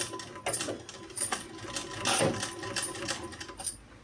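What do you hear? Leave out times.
Domestic sewing machine stitching in a short run.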